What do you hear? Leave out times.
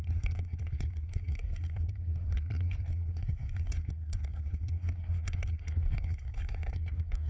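Cyclocross bike riding fast over a dirt and sand forest trail, picked up by a camera mounted on its handlebars: a loud, steady low rumble of wind and vibration, with frequent sharp clicks and rattles as the bike jolts over bumps.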